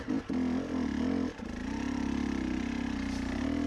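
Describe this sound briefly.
KTM EXC 300 two-stroke dirt bike engine being ridden, its pitch rising and falling continuously with the throttle, with a few brief drops in loudness.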